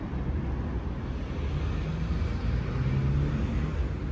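Street traffic noise: a steady road hum, with a motor vehicle passing and swelling to its loudest a little past halfway.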